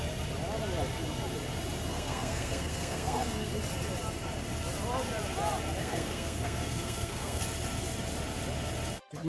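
A fire engine's pump motor runs steadily while a hose jet sprays water with a continuous hiss. Men's voices talk in the background.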